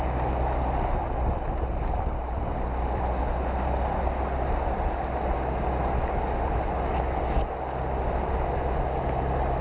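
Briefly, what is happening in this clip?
A 4x4 ploughing through deep flood water: a continuous rush and splash of water surging along the side of the vehicle, over a steady low engine drone.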